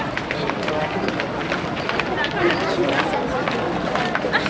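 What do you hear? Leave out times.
A large group of people walking on a paved path: many overlapping footsteps clicking irregularly, with scattered chatter among the walkers.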